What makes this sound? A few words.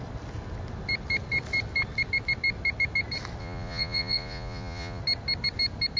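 metal detector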